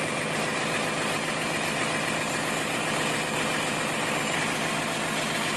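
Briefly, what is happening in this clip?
Yanmar diesel generator engine running at a steady speed, a loud, unchanging drone with a low hum.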